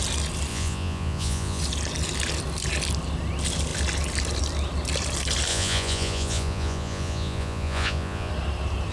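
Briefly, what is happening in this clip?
Pond water poured onto a garden row, splashing and trickling into the soil in several separate pours, over a steady low hum.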